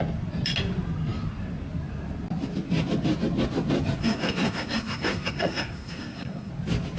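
A knife sawing through a large round loaf on a wooden board: quick back-and-forth strokes through crust and crumb, about five a second, in two runs with a short pause about six seconds in. A single sharp tap comes about a second in.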